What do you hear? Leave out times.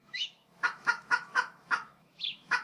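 A hen cackling.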